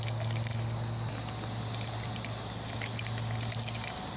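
A camp stove burning with a steady low hum under a steel pot of water close to the boil, with small splashes and clicks as torn chunks of false morel mushroom are dropped into the water. The hum fades near the end.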